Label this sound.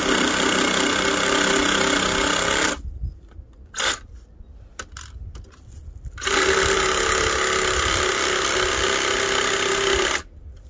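power tool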